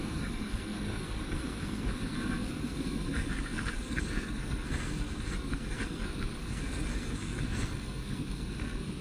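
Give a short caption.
Jet boat running steadily: a constant engine drone mixed with water and wind noise.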